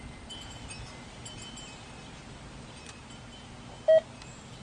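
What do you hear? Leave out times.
Wind chimes tinkling in scattered high pings, stirred by the wind ahead of a thunderstorm.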